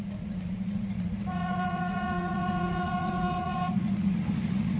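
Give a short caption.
Diesel passenger train passing close by.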